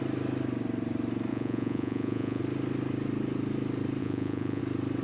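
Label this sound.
ATV engine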